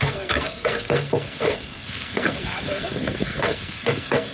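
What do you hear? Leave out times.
A metal spatula scrapes and clacks against a wide, shallow iron wok in many quick strokes as fried noodles with egg and greens are stir-fried. The food sizzles steadily in the hot oil underneath.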